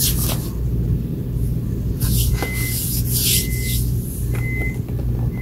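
Chewing a mouthful of Argo starch powder: dry, crackly crunches in short bursts. Four short, even high beeps about a second apart in the second half.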